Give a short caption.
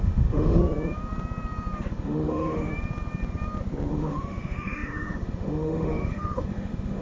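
Recorded cat meows played back through computer speakers.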